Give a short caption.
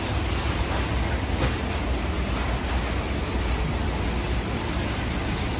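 Steady low mechanical rumble with a hiss over it.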